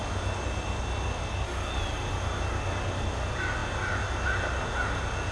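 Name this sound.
crow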